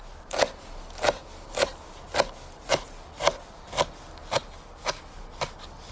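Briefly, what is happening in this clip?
Skewered sturgeon grilling over charcoal: scattered crackling and sizzling from the coals and the cooking fish.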